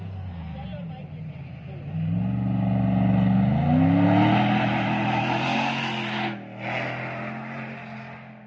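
Rally pickup truck's engine revving up hard as it accelerates along a sandy track, its pitch climbing for a couple of seconds and then holding high as it passes close by, with the tyres churning sand. The sound breaks off briefly about six and a half seconds in and cuts off abruptly at the end.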